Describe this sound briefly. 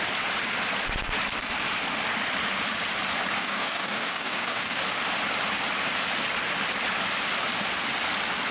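Small forest stream running steadily, growing slightly louder.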